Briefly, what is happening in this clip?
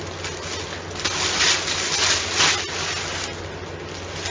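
Clear plastic wrapping rustling and crinkling as it is pulled off a ring light, in two spells.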